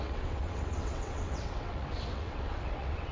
O local e uma passagem com pouco fluxo de pessoas e bastante arvores, foi utilizado um gravador tascam dr-40 fixado em um tripé.